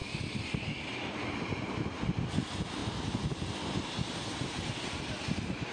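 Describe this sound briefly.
Classic Blackpool heritage tram running along the track: a steady, uneven low rumble of wheels on rails with a hiss above it.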